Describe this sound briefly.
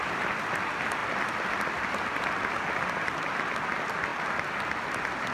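Large concert-hall audience applauding steadily, a dense even patter of many hands clapping after a choral piece.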